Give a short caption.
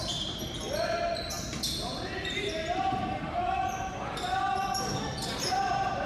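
Basketball being dribbled on a hardwood gym floor, with players, coaches and spectators calling and shouting in the gymnasium.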